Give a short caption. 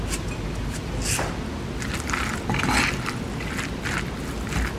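A wooden spoon stirring and scraping bean sprout rice and its seasoning around a ceramic bowl.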